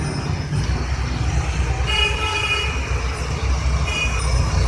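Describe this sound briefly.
Road traffic.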